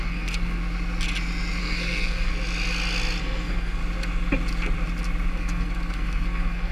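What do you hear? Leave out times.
Tow truck engine idling steadily.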